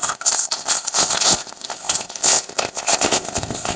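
Foil wrapper of a Panini XR football card pack being torn open and crinkled by hand: dense, irregular crackling throughout.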